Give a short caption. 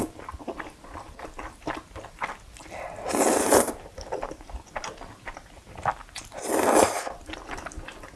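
Close-miked eating of spaghetti in cream sauce.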